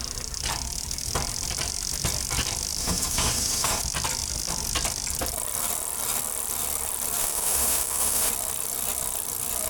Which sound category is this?
Sound effects > Other mechanisms, engines, machines